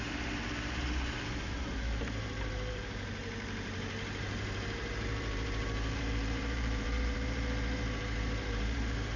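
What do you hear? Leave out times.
Unimog 404's petrol straight-six engine running under load as the truck crawls over rough ground, heard from inside the cab.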